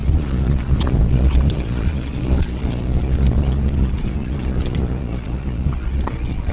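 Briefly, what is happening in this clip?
An electric mountain bike ridden up a rough, rocky technical climb: a loud low rumble of wind buffeting the microphone, with frequent knocks and rattles from the bike over the rocks.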